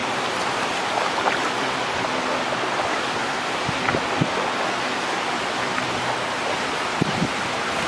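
Steady rush of water splashing and lapping around a small boat being paddled along, with a few light knocks about three and a half and seven seconds in.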